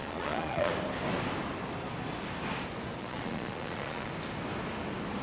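Steady din of a truck assembly plant floor: a broad hiss of machinery and air, with a brief rising-and-falling whine and a sharp click about a second in.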